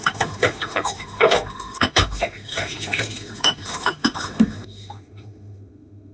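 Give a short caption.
Wet glass bowls clinking and knocking as they are set down and stacked upside down to drain, with water dripping.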